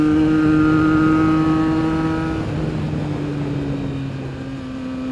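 Triumph Trident 660's inline three-cylinder engine running steadily while riding. Its pitch rises slightly, then drops a little about three seconds in and holds.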